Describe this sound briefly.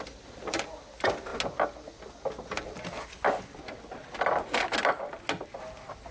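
Power wire being fed by hand through a grommet in the vehicle floor: irregular scraping and rustling of the wire and its loose coil, with light knocks.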